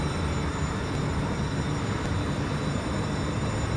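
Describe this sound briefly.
Steady cabin noise inside an MTR Kwun Tong line Q-Train: a low rumble with an even hiss above it and a couple of faint, thin, high steady tones.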